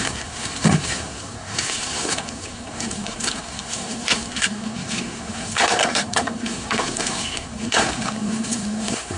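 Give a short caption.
Dry wood being handled and dropped: a series of sharp knocks and cracks, several in quick clusters, over rustling.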